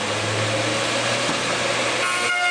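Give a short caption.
A CNC tenoning machine's cutter spindles run with a steady motor hum while milling a hardwood block into an oval male tenon.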